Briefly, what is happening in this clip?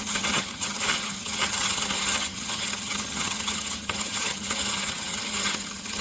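Arc welding on a steel scooter frame.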